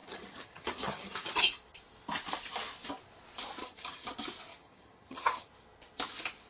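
Irregular clattering and rustling of dishes and paper food packaging being handled at a table, in a series of short sounds, the loudest about a second in.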